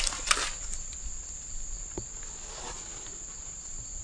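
A steady, high-pitched insect trill of crickets or cicadas, with a few soft clicks and rustles of handling.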